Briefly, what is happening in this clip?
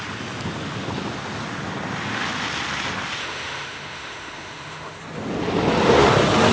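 Off-road SUVs driving slowly over gravel and mud, engines running at low speed with tyre noise from the stones.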